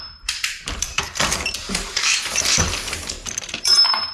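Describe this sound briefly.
Dillon 750 progressive reloading press being cycled stroke after stroke.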